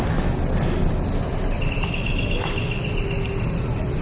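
Crickets chirping steadily in night ambience over a low background rumble, with a light click about two and a half seconds in.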